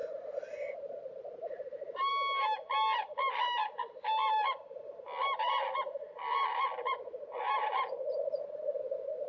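Common cranes trumpeting: a run of loud, clear, honking calls in close clusters from about two seconds in until near the end. Under them runs the continuous bubbling chorus of lekking black grouse cocks, and a black grouse hiss rises and falls right at the start.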